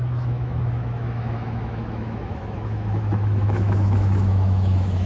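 Road traffic driving across the railroad crossing, with a steady low engine hum. A large SUV passes close about two and a half seconds in, and the sound grows louder.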